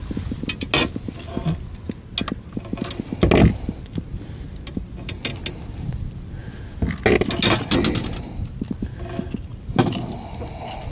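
Scattered metallic clicks and clinks of pliers and a topwater plug's treble hooks as a redfish is unhooked in a landing net on a fiberglass boat deck, with a louder knock about three seconds in and a run of clicks about seven seconds in.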